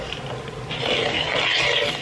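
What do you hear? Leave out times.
A metal fork scraping and clinking against a bowl while brownie batter of sugar and egg is stirred by hand.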